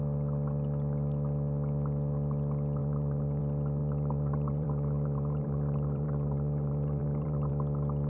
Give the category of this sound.
Sound effects > Objects / House appliances